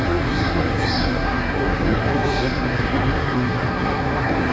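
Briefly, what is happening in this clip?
Vicon RV 1901 round baler-wrapper combination running: a steady mechanical drone with about five short, high squeaks at irregular intervals. The noise sounds like steel grinding on steel somewhere in the machine, a squealing fault not yet traced.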